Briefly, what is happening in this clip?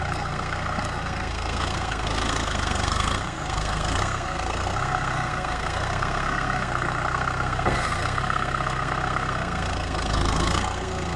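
Kubota M6040SU tractor's four-cylinder diesel engine running steadily while the tractor works the ground with its front blade and rear disc plough, with a few scattered knocks from the machine and implements.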